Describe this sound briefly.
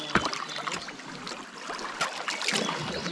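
Paddle dipping and pulling through the water beside an inflatable boat, with water splashing, dripping and lapping against the hull in small uneven spatters.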